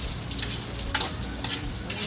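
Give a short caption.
Garlic frying in cooking oil in a steel wok, with a steady sizzle while a metal spatula stirs it and knocks against the wok a couple of times.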